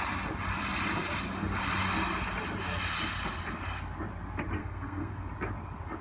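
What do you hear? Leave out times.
Steam locomotive moving off with its cylinder cocks open, hissing steam in repeated surges.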